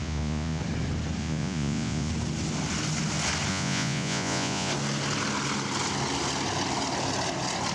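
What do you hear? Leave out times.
A B-17 Flying Fortress's four Wright R-1820 Cyclone radial engines running at takeoff power as the bomber rolls past and climbs away.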